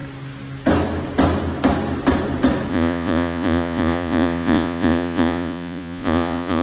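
Rubber mallet striking the metal welding horn of an ultrasonic welding machine: a quick, even run of blows, about two to three a second, starting about half a second in, then a short pause and more blows near the end. The horn is fitted very tight and is being knocked loose so it can be removed.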